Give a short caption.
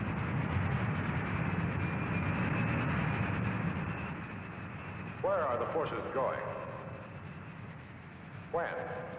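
Jet engines of a four-engine jet transport, a C-141 Starlifter, running loud.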